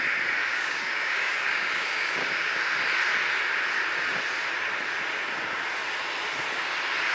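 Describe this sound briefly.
Boeing 737-800's CFM56-7B turbofan engines running at taxi idle.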